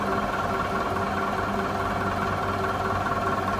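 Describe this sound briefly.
Label die-cutting and slitting machine running at a steady speed.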